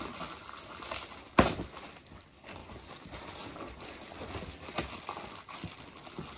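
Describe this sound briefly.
A plastic mailer bag wrapped in packing tape being torn open and crinkled by hand, with irregular sharp rips and snaps over continuous crinkling.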